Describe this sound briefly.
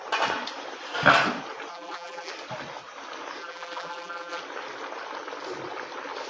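Rice boiling in water in a large steel pot: a steady bubbling hiss.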